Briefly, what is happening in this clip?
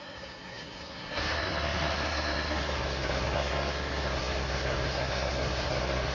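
Snow plow truck engine running.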